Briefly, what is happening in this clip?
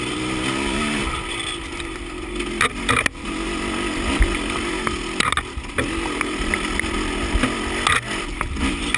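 Dirt bike engine on a trail ride, its revs rising and falling again and again, with frequent sharp knocks and clacks.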